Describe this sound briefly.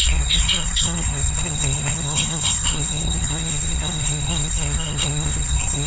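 A steady, high-pitched insect trill held on one pitch, with short, high chirps scattered over it.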